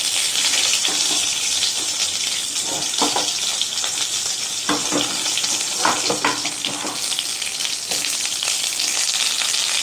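Sliced onions sizzling steadily in hot oil in a kadai, in oil already tempered with mustard seeds and urad dal, with a few short crackles.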